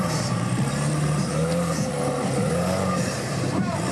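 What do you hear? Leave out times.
Rock-crawler trial buggy's engine revving in repeated bursts.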